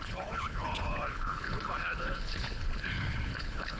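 Water lapping against an inflatable boat with wind on the microphone, under a steady low rumble; a voice makes brief wordless sounds about a second in and again around two seconds in.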